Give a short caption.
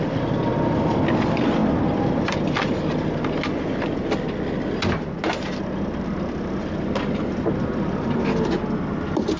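Scattered plastic clicks, knocks and rustling as a single-serve pod coffee maker and its water tank are handled and a coffee bag is opened, over a steady low hum.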